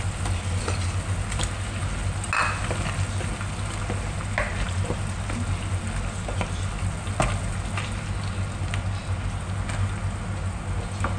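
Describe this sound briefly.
Smoked catfish simmering in coconut-milk broth in a pot: a faint, steady bubbling over a low hum.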